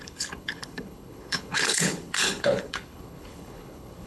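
Metal AR-15 parts being handled: a few light clicks, then several loud metallic scrapes and clacks about one and a half seconds in as the bolt carrier group is pushed home in the upper receiver.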